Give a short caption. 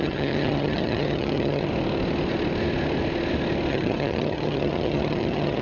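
Racing kart engine running hard through a race, heard from the driver's helmet, its pitch wavering up and down with the throttle through the corners.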